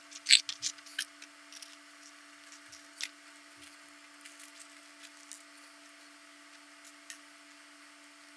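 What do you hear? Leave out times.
Small puzzle-kit parts being handled and fitted together.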